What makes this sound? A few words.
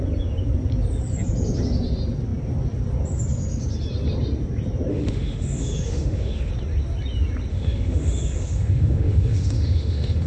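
bird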